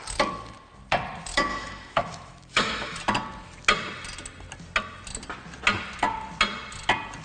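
Hand ratchet clicking as it turns out a loosened wheel-bearing hub bolt with a triple-square bit. Sharp metallic clicks come about twice a second, each with a brief ring.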